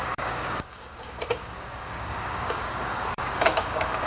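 A few light metallic clicks and taps as a fuel pump and its metal bracket are handled and fitted onto a small engine, over a steady low background hum.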